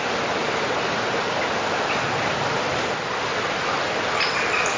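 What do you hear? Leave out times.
Mangrove swamp ambience: a steady background hiss with scattered bird calls, clusters of short high chirps and a few brief lower calls.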